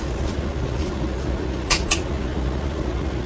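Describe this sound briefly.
Eggs cracked on the rim of a ceramic bowl.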